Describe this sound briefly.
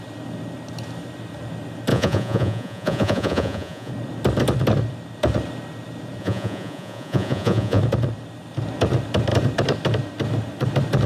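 Computer keyboard typing and clicking in short bursts, picked up close to the microphone.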